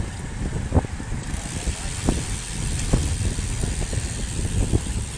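Wind buffeting the microphone of a handlebar-mounted bike camera while riding, over tyre and road rumble, with scattered knocks from bumps in the road. A high hiss comes in about a second in.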